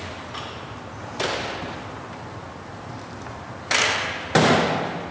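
A car door slammed shut with a heavy thud near the end. Smaller knocks come before it, one about one and a half seconds in and a sharper one just before the slam, as the driver gets out.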